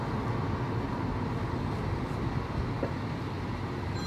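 Steady road and tyre noise inside the cabin of a moving Tesla Model 3 electric car, with no engine sound, and a single click about three seconds in. A phone ringtone starts just before the end.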